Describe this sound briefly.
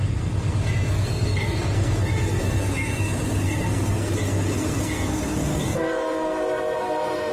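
Approaching CSX diesel freight train sounding a multi-chime air horn in four long blasts over the steady drone of its locomotives. Between the third and fourth blasts a bell rings at an even beat.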